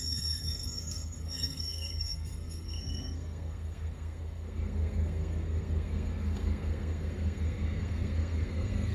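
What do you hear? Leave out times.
A passenger train moving along a station platform, with a steady low diesel rumble.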